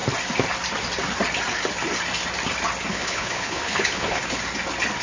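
Light rain on an outdoor fish pond: a steady, quiet patter of water with scattered small drips.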